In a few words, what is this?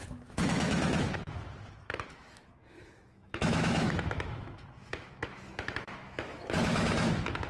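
machine gun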